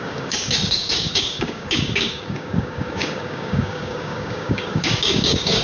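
Disposable diaper crinkling and rustling in quick, sharp crackles as it is handled and fastened on a baby monkey. The crackles come in two spells, from about half a second in and again from about four and a half seconds in, with a lone crackle between.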